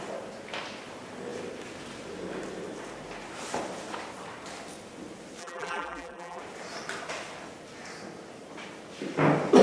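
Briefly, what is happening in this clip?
Pages of a book being turned and small knocks on a wooden lectern, picked up close by its microphone.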